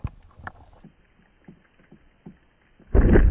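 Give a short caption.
Speargun shot underwater.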